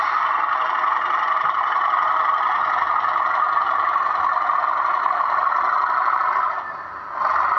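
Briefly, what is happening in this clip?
OO gauge Class 37 model diesel locomotive running along the track onto the turntable: a steady noise from its motor and wheels on the rails.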